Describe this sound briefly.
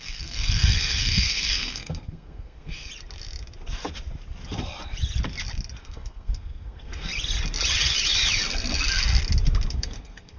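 Spinning reel cranked under the load of a hooked fish, its gears and drag ticking in quick clicks, with two longer stretches of hiss.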